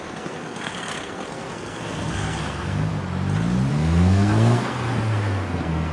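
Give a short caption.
A car driving past and accelerating.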